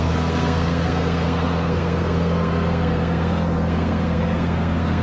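Valtra T151's 6.6-litre six-cylinder diesel engine running at a steady speed, a constant deep hum with no change in pitch.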